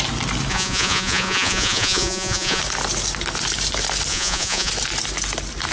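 Dry salt poured from a plastic bag into a metal pot, with the bag crinkling. It makes a granular rustle broken by many small, scattered crackles.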